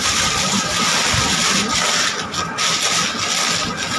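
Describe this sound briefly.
Clear plastic garment bags and clothes rustling and crinkling as they are rummaged through and handled.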